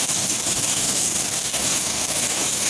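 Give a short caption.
Steady rushing water noise.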